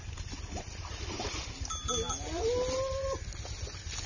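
A farm animal's call: one long call that rises in pitch and is then held for about a second before it cuts off, over a steady low rumble.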